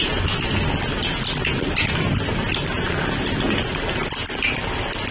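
Breadcrumb-coated chicken vegetable cutlets deep-frying in hot oil: a steady sizzle full of small, quick crackles and pops.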